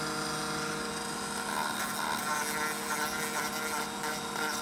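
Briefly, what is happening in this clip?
Handheld rotary tool spinning a sanding drum at high speed, a steady whine that wavers as the drum is pressed against the edges of a stack of plywood pieces.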